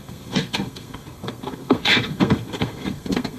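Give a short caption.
Plastic push-pin trim clips being pried out of a Chevy Cruze trunk lid liner with a trim removal tool. The sound is a run of irregular small clicks and scrapes.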